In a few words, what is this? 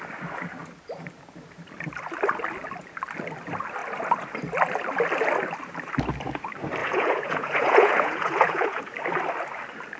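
wading water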